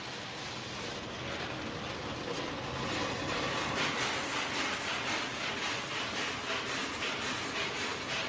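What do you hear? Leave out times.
Continuous peanut-roasting machine line running: raw peanuts pour with a hiss into its stainless steel hopper.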